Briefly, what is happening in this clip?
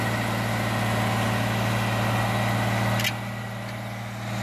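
John Deere 4020 tractor's six-cylinder engine working under load as it pulls a five-bottom plow, a steady low drone that grows fainter in steps as the tractor moves away.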